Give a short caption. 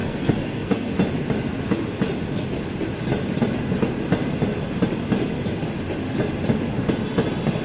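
Passenger train of 25T/25Z-series coaches pulling out of a station, its wheels clicking rhythmically over rail joints and pointwork.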